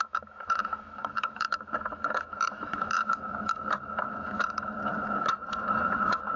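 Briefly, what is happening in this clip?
Mountain bike coasting downhill, rattling with many sharp irregular knocks over bumps in the road, over a steady high-pitched hum.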